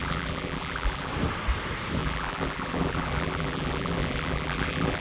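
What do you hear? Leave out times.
Wind rumbling and buffeting on an onboard microphone over the steady rush of water past the hulls of a Tornado catamaran under sail.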